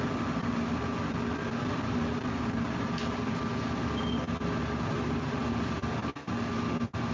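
Steady low background hum with a faint constant tone. It is broken by a few brief, sudden dropouts near the end.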